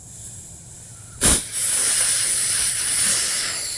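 Air escaping from a John Deere X320 riding mower's front tire through the valve stem as its core is unscrewed: a faint hiss, then about a second and a half in a sudden loud burst and a strong rush of air that fades towards the end as the tire deflates.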